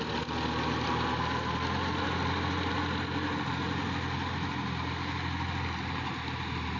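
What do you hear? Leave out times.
Sonalika tractor's diesel engine running steadily under load, driving a rotary tiller through dry soil.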